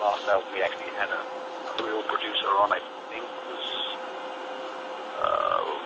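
Speech only: a voice talking in short, indistinct stretches over a steady low hum and hiss.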